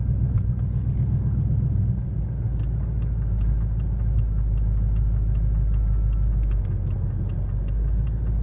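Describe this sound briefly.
Car engine idling steadily at a stop, heard from inside the cabin as a low, even hum. A faint, regular ticking runs on through most of it.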